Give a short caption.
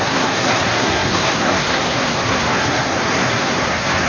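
Walnut hulling line running: conveyors, motors and walnuts moving through the machinery make a loud, steady rushing clatter with no let-up.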